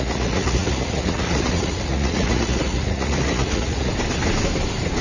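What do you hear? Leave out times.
Long loaded Babaranjang coal train of open-top wagons rolling past on the adjacent track. Its wheels make a steady rumble with a regular clickety-clack over the rail joints.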